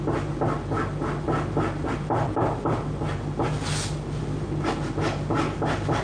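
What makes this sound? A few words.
marker pen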